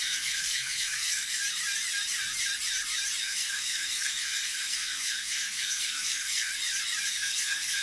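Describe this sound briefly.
Motor-driven LEGO pneumatic pumps running steadily, a fast, even mechanical whirring and clicking of pump strokes as they build air pressure for the fountain.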